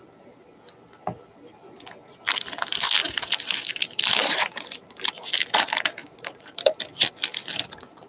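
Baseball card pack wrapper being torn open and crinkled. It starts about two and a half seconds in and goes on as a run of irregular crackling rustles with sharp little snaps.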